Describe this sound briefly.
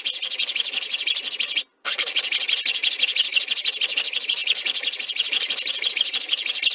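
Hand hacksaw cutting through a small metal workpiece held in a lathe chuck: a couple of light knocks.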